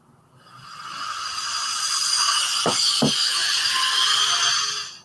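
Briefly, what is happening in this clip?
A steady hiss fades in and holds.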